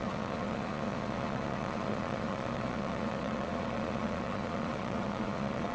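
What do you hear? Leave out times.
Idling engine of a Mitsubishi crane truck running its truck-mounted hydraulic crane, a steady hum.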